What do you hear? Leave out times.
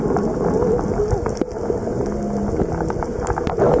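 Muffled underwater noise picked up by a submerged camera: a steady churning rush of water with scattered sharp clicks and crackles.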